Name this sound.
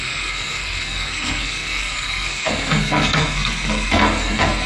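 hand tool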